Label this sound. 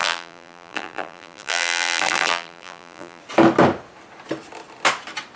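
electric screwdriver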